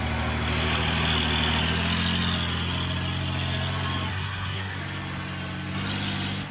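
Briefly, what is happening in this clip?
Heavy diesel engines of a crawler bulldozer and a loaded dump truck running, a steady low drone.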